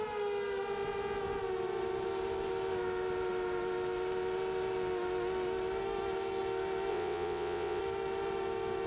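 FPV quadcopter's electric motors and propellers whining, heard from the drone's own onboard camera: a steady buzz of several close pitches that eases down slightly at the start and then holds level, over a low rush of noise.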